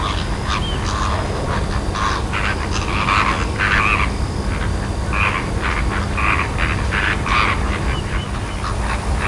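A flock of greater flamingos calling: many short calls overlapping in a continuous chatter, over a steady low rumble.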